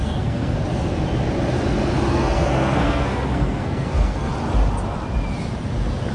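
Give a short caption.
City street traffic.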